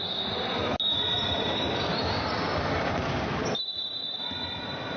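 Basketball game sound in a gym: a ball bouncing on the court with a sharp knock about a second in, over a dense wash of players' and spectators' noise. A steady high-pitched tone runs through most of it and breaks off near the end.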